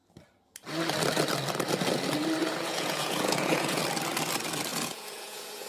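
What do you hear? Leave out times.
USB-rechargeable portable juice-cup blender running on ice with chopped fruit.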